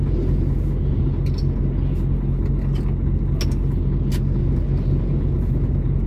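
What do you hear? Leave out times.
Stationary truck's diesel engine idling steadily with a constant low hum, heard from the cab, as other heavy trucks pass on the road alongside. Scattered light clicks and knocks come from the cab.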